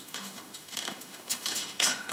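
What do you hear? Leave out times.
A budgerigar moving about its wire cage: an irregular patter of small clicks, taps and scratches from claws and beak on the perches, wires and toys.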